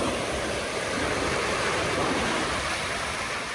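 Small sea waves breaking and washing over shallow water at a sandy shore: a steady rushing wash that swells and eases.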